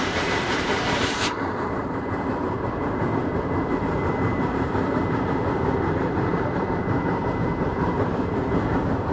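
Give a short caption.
A geared steam locomotive hauling open passenger cars, heard from aboard the train: a steady rumble of wheels and running gear on the rails, with a thin wheel squeal on the curve.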